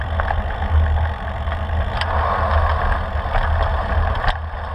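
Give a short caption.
Mountain bike rolling over rocky dirt singletrack, heard through a handlebar-mounted camera: knobby tyres crunching over gravel and stones, the bike rattling with scattered clicks from the bumps, and wind buffeting the microphone.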